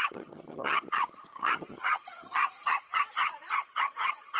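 Small dog barking over and over, short high-pitched barks at about three a second.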